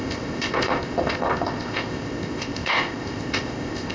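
Irregular clicks and taps from pressing the front-panel buttons of a Siglent signal generator while setting it to a sine wave, about ten in all, the loudest about two and a half seconds in.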